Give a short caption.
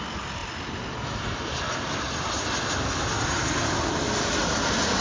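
Jet airliner flying low overhead: a loud, steady engine noise with faint whining tones that slowly fall in pitch.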